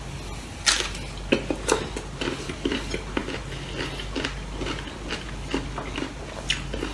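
A person chewing a mouthful of mango with bagoong (shrimp paste): steady, close chews about two a second, starting about a second in.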